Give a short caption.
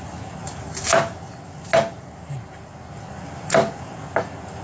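Kitchen knife slicing shallots on a white plastic cutting board.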